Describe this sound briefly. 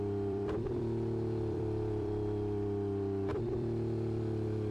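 2022 Yamaha XSR900's inline-three engine through a Kelpi full exhaust, heard from under the seat while riding. It holds a steady cruise.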